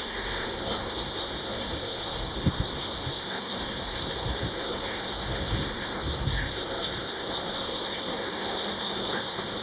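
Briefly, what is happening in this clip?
Steady, high-pitched chorus of trilling insects.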